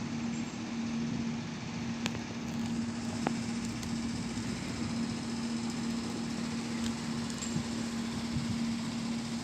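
Boat engine running steadily with a constant hum, over the noise of water and wind. Two short clicks about two and three seconds in.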